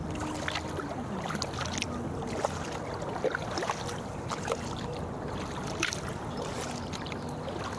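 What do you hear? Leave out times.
Kayak paddling: paddle blades dipping into the water, with irregular small splashes and drips from the blades.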